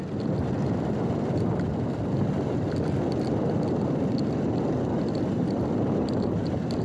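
Wind buffeting a phone's microphone: a loud, steady, low rushing rumble with no break.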